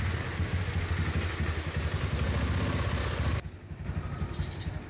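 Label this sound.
engine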